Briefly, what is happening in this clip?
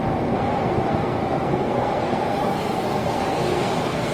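Taiwan High Speed Rail 700T bullet train running through a station without stopping.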